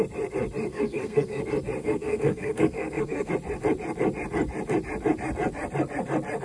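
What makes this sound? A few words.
wood rasping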